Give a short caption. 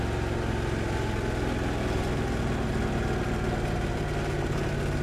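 BMW C 650 GT maxi-scooter's parallel-twin engine under way with wind and road noise, its pitch falling as it slows.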